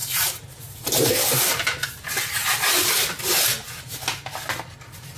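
Paper wrapper being peeled and torn off a can of refrigerated biscuit dough, several scratchy ripping strokes in a row.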